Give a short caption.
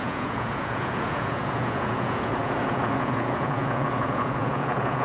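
Downtown road traffic on rain-wet streets.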